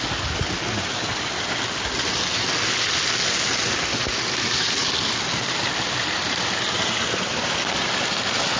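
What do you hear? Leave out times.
Small waterfall rushing steadily.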